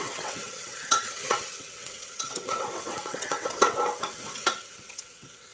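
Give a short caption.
Long metal spatula stirring and scraping against the inside of a pressure cooker as broken wheat and vegetables fry in oil, with a light sizzle.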